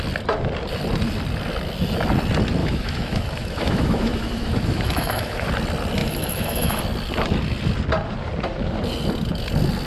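Mountain bike rolling along a dirt singletrack: steady wind rumble on the microphone over tyre noise, with a few sharp clicks and knocks from the bike.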